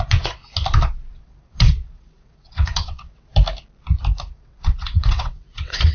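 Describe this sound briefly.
Computer keyboard keys clicking in quick, irregular clusters with short pauses between them: keystrokes and shortcut combinations entered while working an Excel spreadsheet.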